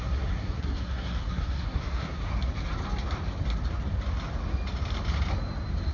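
Freight train of boxcars rolling past, a steady low rumble of steel wheels on the rails.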